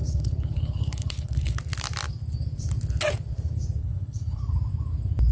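Scattered crackles and snaps of a bamboo shoot and its dry papery sheaths being broken and handled. A low rumble on the microphone sets in near the end.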